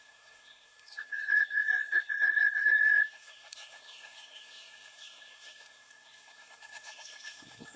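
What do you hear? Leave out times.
Birds calling in short spells of rapid high chattering notes.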